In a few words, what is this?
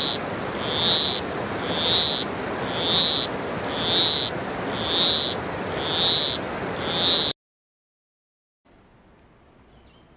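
frog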